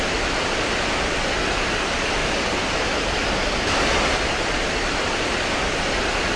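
Sahalie Falls on the McKenzie River: the steady rush of falling water, an even, unbroken noise.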